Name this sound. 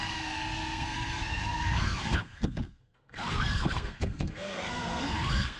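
drone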